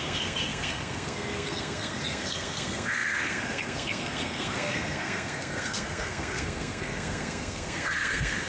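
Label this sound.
bird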